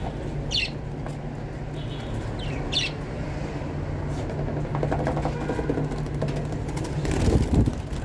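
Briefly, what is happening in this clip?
Lovebirds giving a few short, high chirps while being moved from a cardboard box into a wire cage.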